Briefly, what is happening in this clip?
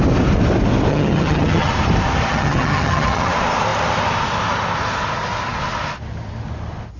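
Outdoor road traffic: passing vehicles and tyre noise, with wind on the microphone.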